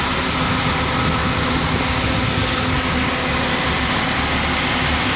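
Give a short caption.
Steady drone of a parked Marcopolo coach idling at the bay, engine and air-conditioning running, with a faint even hum in it.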